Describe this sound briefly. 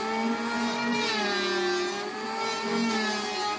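Electric hand planer running continuously as it is pushed across wooden boards.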